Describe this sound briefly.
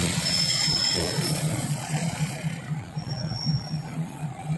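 Diesel train running slowly, its engine humming steadily under the carriage.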